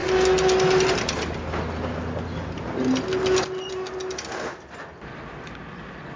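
Metal roll-up shutter door rattling as it is pulled by hand: a rapid clatter of its slats with a steady squeal, in two runs about three seconds apart.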